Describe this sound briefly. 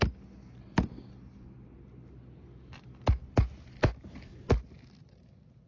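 Hammer driving roofing nails through asphalt shingles by hand: eight sharp blows, four in a quick run.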